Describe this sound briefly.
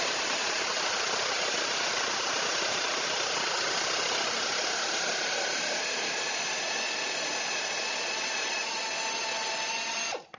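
Power drill driving a socket to spin out the radiator mounting bolts.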